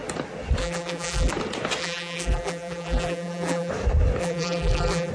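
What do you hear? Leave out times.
Stiff 12x12 cardstock sheets being flipped over one after another by hand.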